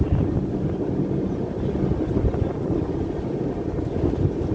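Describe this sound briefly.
Moving train heard from on board the coach: steady rolling rumble with occasional sharp clicks of wheels over rail joints.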